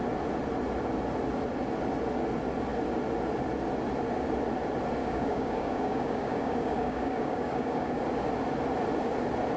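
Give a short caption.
Athens Metro Line 1 train running, heard from inside the carriage: a loud, steady travelling noise that stays even throughout, with no distinct wheel clicks.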